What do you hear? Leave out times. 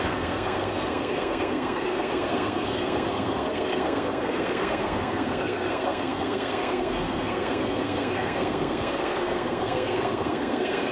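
CSX intermodal freight train passing close by at speed.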